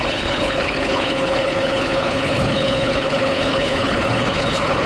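Engine idling steadily: an even mechanical drone with a constant mid-pitched hum. Faint high beeps sound now and then.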